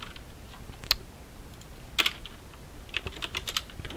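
Computer keyboard being typed on, faint key clicks. There are a couple of isolated keystrokes, then a quick run of them near the end.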